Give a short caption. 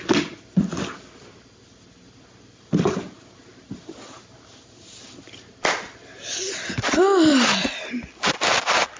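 A cardboard shoebox being handled and closed by hand: scattered knocks, taps and scrapes of cardboard.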